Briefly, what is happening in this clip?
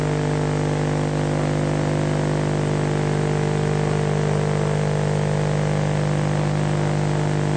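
Steady electrical hum: one low buzzing tone with several higher tones above it, unchanging throughout, with no wheel clatter or other events.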